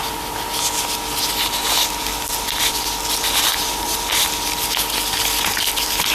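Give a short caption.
Small clicks and light rustling of nitrile-gloved hands fitting a felt polishing wheel onto a metal rotary-tool mandrel, as scattered irregular ticks over a faint steady hum.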